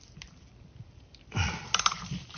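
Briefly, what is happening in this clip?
Wrenches and a pulley puller being handled on a power steering pump: faint scattered metal clicks.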